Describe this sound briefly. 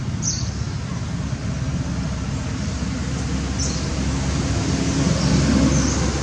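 Outdoor background: a steady low rumble with small birds chirping now and then in short, high notes.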